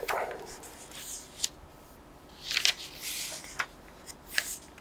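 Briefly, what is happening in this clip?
Pages of a thick paper book being leafed through and turned, paper rustling and flapping in a series of short, separate bursts.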